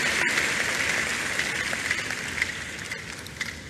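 A congregation's applause in a large hall, dying away steadily to quiet.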